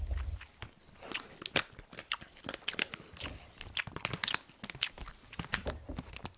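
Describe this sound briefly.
A person chewing food close to the microphone, with many sharp, irregular wet mouth clicks and crunches.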